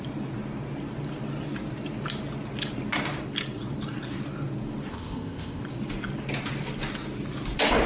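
A steady low hum with a few faint clicks, then one loud thump a little after seven and a half seconds in.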